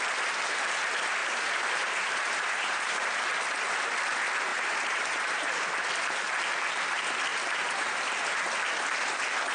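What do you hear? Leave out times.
Audience applauding.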